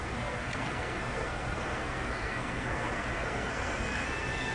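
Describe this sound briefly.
Low steady rumble of harbour tug engines working a large warship alongside.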